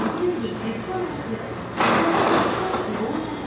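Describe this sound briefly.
Indistinct voices in a busy waiting room, with two louder bursts of hiss-like noise.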